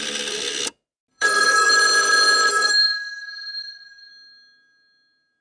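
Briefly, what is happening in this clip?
Rotary telephone dial being turned and whirring back digit after digit as a number is dialed.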